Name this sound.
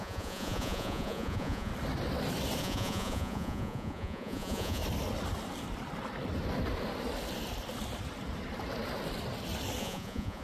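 lake waves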